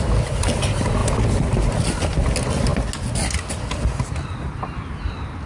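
Plastic toy ride-on car rattling and knocking as it rolls and bumps along a garden path, over a low rumble, with one sharp thump about a second in. The knocking dies down over the last second or two.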